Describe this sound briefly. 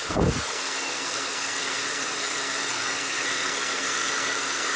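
Hair dryer blowing on high: a steady rushing with a faint motor hum, growing slightly louder.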